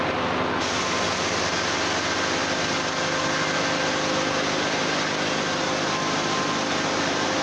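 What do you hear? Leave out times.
Diesel-engine-driven disc wood chipper running.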